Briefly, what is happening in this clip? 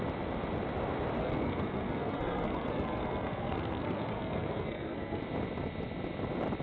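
Electric motor and propeller of a model glider running with a steady whine, heard from on board the aircraft.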